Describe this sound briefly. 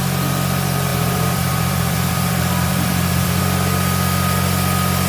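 Diesel engine of a red Massey Ferguson narrow cab tractor running steadily at a constant speed, with a strong low engine note under an even mechanical noise.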